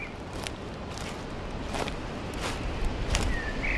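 Footsteps in dry fallen leaves, one crunch about every two-thirds of a second. A bird gives a short chirp at the start and again near the end.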